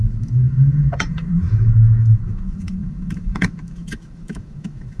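Small, sharp metal clicks and taps, irregular and a few seconds apart, from a screwdriver and small parts being worked on a disassembled Tillotson diaphragm carburetor from a chainsaw, as a small screw in the metering lever shaft is turned. A low hum sits under the first couple of seconds.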